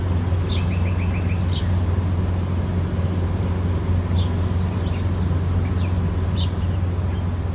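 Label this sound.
tugboat engine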